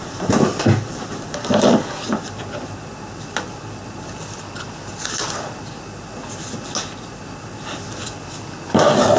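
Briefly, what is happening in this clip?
Double-sided tape, card stock and scissors being handled on a cutting mat as tape is laid along a scored fold.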